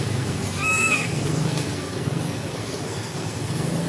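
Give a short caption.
Steady low hum like a running motor vehicle.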